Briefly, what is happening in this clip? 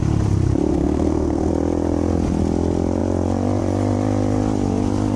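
Voge 300 Rally's single-cylinder engine under way on a dirt track, its revs rising and falling many times over the run.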